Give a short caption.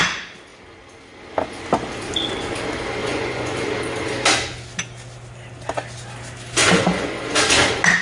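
Irregular metal knocks and clinks as a brass drift block is used to drive a pump bearing cover down into its bearing holder.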